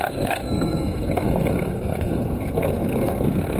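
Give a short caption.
Wind buffeting the microphone of a handlebar-mounted camera on a moving trail-a-bike, with the bike rolling and rattling underneath.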